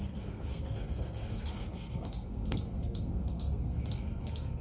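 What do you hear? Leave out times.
Apple Pencil's plastic tip tapping and scratching across an iPad's glass screen as sketch strokes are drawn.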